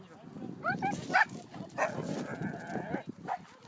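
Dogs in a pack barking and calling, with short rising yelps about a second in and a longer held cry from about two to three seconds in.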